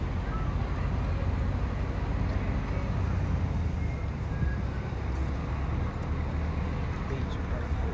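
Steady low rumble of a moving open-top tour bus, its engine and road noise heard out in the open air, with indistinct voices faintly in the background.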